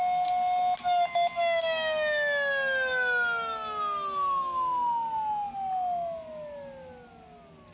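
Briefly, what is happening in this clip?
Electromagnetic hum of an IBM Deskstar ('DeathStar') 7200 RPM hard drive's spindle motor and head voice coil, picked up by a telephone-listener induction coil.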